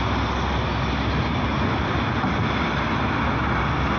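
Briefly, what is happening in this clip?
Road traffic on a wet road: a steady hiss of tyres that swells and fades as cars pass.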